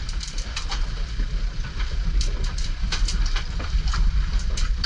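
Steady low rumble of a boat at sea with wind on the microphone, and irregular sharp clicks and ticks over it.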